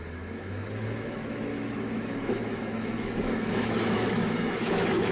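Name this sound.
truck engine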